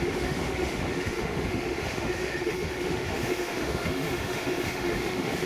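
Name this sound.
train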